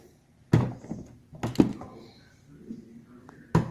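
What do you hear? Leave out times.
Plastic Lego bricks clicking and knocking as sections of a Lego model are lifted off and set back by hand, in irregular sharp clicks with quieter gaps between.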